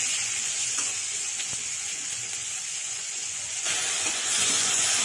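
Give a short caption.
Cumin seeds, chopped tomato and salt sizzling in hot oil in a karahi as they are stirred.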